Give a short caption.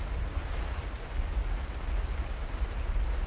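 Steady rain falling during a thunderstorm.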